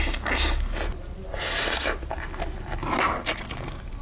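Close-up eating sounds of a man slurping and chewing a mouthful of stir-fried Wai Wai instant noodles, with several hissing slurps; the loudest comes about two seconds in.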